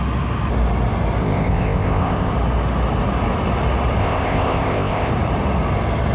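Steady cabin noise of a Boeing 717-200 airliner in flight: a deep rumble of engines and airflow with a hiss over it.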